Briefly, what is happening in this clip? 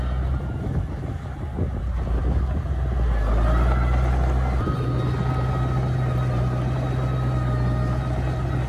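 Small crawler bulldozer's diesel engine running under load as it pushes dirt.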